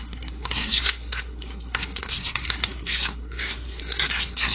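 A metal spoon stirring a thick mayonnaise dressing in a bowl: quick, irregular stirring strokes with short clicks of the spoon against the bowl, mixing in a freshly added spoonful of mayonnaise.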